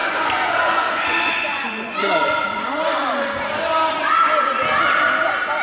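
Overlapping voices of children and adults calling out across a large indoor sports hall. A sharp knock comes about half a second in, with a few fainter knocks and thuds from the hard floor.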